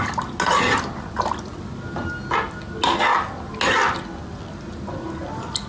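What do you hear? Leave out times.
A spoon stirring chunks of raw meat with a little water in a metal cooking pot, mixing the seasonings in. It makes irregular wet scrapes and clinks against the pot.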